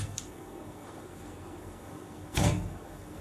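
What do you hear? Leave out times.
Slabs of small magnetic balls snapping onto one another as they are stacked.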